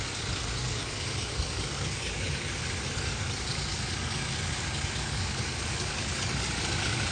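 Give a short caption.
Toyota Fortuner SUV engine idling steadily, a low even rumble.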